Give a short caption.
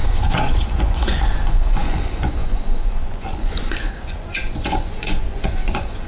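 Scattered small clicks and taps of a screw being fitted by hand into the plastic hotend fan assembly of a Creality Ender 3, over a steady low hum.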